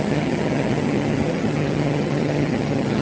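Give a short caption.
Waves breaking on the beach, a steady wash of surf noise, mixed with wind rumbling on the microphone.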